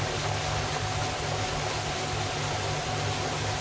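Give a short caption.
An abra ferry's engine running steadily under way: a constant low drone with a thin steady hum above it, over an even rush of water and wind.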